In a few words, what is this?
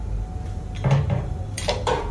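cookware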